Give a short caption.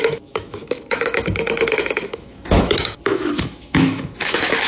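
A plastic cup clicking as a scoop works powder into it.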